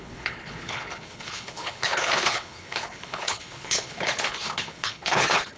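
Irregular light clicks and clinks of glassware and kitchen items being handled, including a small glass cup set down on a metal kitchen scale. The loudest knock comes near the end.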